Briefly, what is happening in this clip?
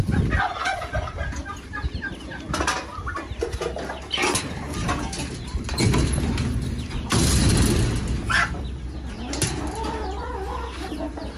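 Farmyard fowl giving short, separate calls again and again.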